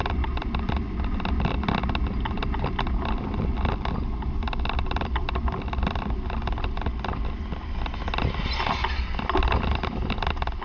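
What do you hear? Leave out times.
Steady low rumble of a loaded touring bicycle rolling on a paved road: tyre noise and frame vibration picked up by a camera in a closed case mounted on the bike.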